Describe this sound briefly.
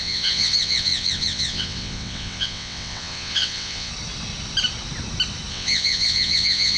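Raptor calls.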